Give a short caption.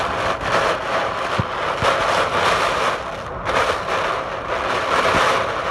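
Hurricane-force wind of about 120 mph gusting through trees with driving rain.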